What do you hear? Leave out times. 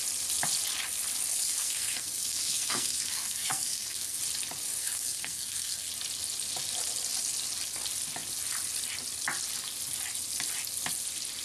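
Chopped garlic, red pepper flakes and parsley sizzling in olive oil and melted butter in a frying pan, a steady high hiss.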